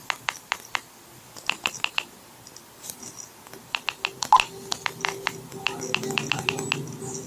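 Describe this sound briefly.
Phone on-screen keyboard click sounds as a message is typed, in quick runs of taps with short pauses between words.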